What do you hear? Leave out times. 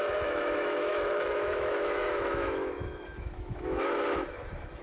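Steam whistle of Soo Line 2719, a 4-6-2 Pacific steam locomotive, blowing a chord of several notes.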